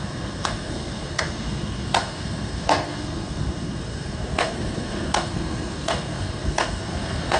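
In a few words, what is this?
click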